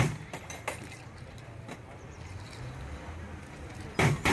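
Kulukki sarbath shaker, a glass capped with a cup, being tossed and caught: sharp clacks and clatters of the drink inside. There is one strong clatter about a third of half a second in, a lighter one at about a second, and two in quick succession near the end.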